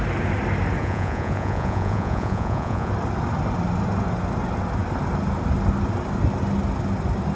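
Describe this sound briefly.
Road traffic at a signalized intersection. A passing car's tyre and engine noise fades away early on, leaving a steady low rumble of engines from nearby traffic.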